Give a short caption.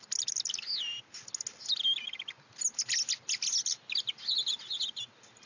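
European robin singing.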